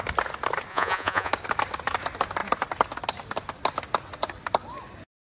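A group of people clapping by hand, many quick overlapping claps, with a brief shout near the end; the sound cuts off suddenly just before the end.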